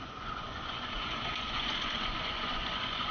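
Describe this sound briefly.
Pink plastic ride-on toy jeep pushed by hand over pavement, its hard plastic wheels rattling as it rolls. A few sharp knocks come first.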